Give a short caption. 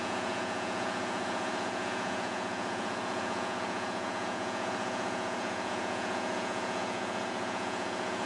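JR Hokkaido KiHa 183 series diesel express train idling at a standstill: a steady engine hum with several level tones, broken by a couple of brief dropouts.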